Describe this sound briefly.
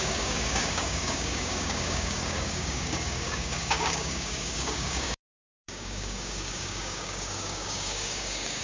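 Steady hiss of traffic and rain on a wet street, tyres swishing on the wet road.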